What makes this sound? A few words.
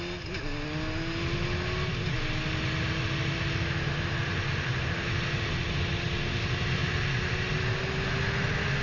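motorcycle engine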